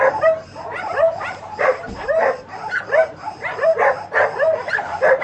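Many shelter dogs barking together in a steady run of short barks, two or three a second. It is an alarm chorus set off by an arriving delivery van, spreading from dog to dog.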